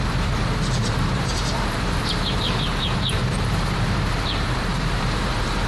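A small bird chirping: a quick run of about six short, high chirps about two and a half seconds in, and one more a little later. Under it runs a steady low rumble.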